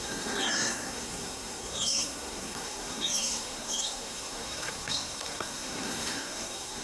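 Short, high chirps from a small animal, repeated about every second, over a faint steady hiss; a few sharp clicks come a little past the middle.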